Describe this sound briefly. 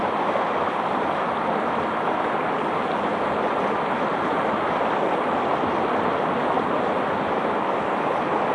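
Small rocky stream rushing and splashing over boulders, a steady even rush of water that eases off a little in the later part.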